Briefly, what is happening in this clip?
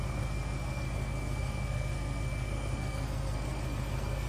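V8 engine fed by an Edelbrock 650 four-barrel carburetor, running steadily at a constant speed on the freshly worked-on carburetor. A thin, steady high-pitched tone runs alongside the engine note.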